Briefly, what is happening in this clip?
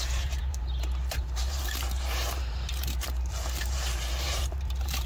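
Hand-plastering.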